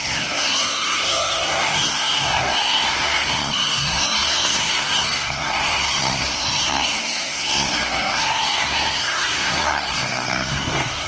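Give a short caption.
Model helicopter flying aerobatics: a loud, high engine-and-rotor whine whose pitch keeps gliding up and down as it manoeuvres.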